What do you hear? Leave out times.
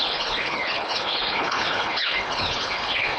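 Small songbirds chirping and calling in a busy run of short, high chirps.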